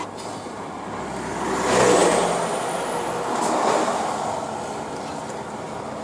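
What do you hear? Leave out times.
Steady hum of a truck driving on the road, heard from inside the cab. Oncoming vehicles rush past in the other lane.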